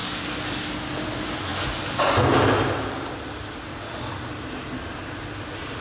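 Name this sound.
elevator door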